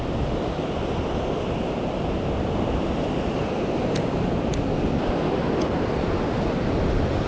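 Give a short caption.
Ocean surf breaking and washing in, with wind rumbling on the microphone.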